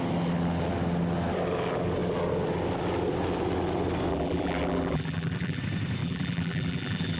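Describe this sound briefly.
CH-47 Chinook tandem-rotor helicopters running on the ground with rotors turning: the twin turboshaft engines whining over the rotor noise.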